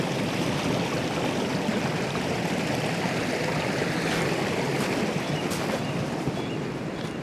On a small farm in Wales. Using handheld Lom microphones on a stereo bar.
Cymru / Wales, United Kingdom, February 2022